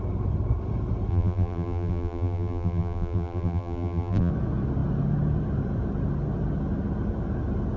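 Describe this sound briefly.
Car engine and tyre rumble heard from inside the cabin while driving, a steady low drone.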